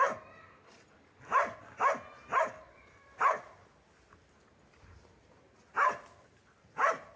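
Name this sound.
dog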